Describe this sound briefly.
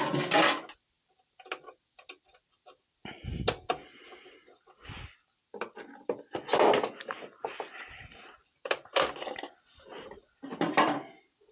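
Hand tools working on a Riello oil burner's metal housing and fittings: irregular clicks, knocks and scrapes, a few at a time.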